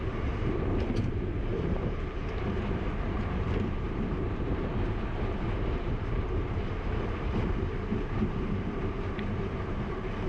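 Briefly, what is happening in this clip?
Steady rush of wind on the action camera's microphone, with tyre and road rumble, from a bike rolling downhill on a paved mountain road.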